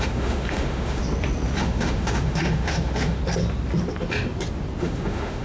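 Clamps being tightened on a freshly glued wooden keel lamination: a string of irregular clicks and ticks, with one louder knock about four seconds in.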